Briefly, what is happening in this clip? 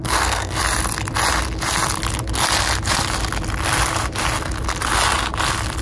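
Mylar foil sealed inside a painted sponge squishy crinkling as the squishy is squeezed and released by hand, again and again at an irregular pace.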